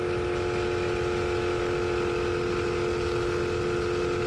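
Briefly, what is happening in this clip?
Racing jet boat's engine heard from the cockpit, running hard at a steady, unchanging pitch, over a low rushing noise.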